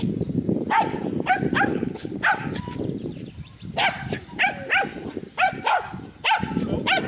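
Shetland sheepdog barking repeatedly while running, in about eleven short, high-pitched barks: four in quick succession, a pause, then a second run of seven.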